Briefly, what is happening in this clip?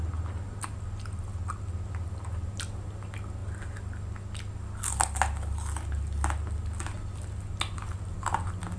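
Close-up eating sounds.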